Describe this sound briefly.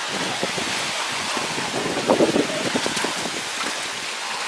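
Strong storm wind rushing steadily through trees, carrying leaves and debris.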